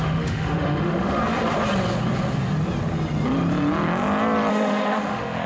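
Car engine revving hard on an autocross run, its pitch rising and falling with the throttle; it climbs about three and a half seconds in, dips, then rises again and holds before easing off near the end.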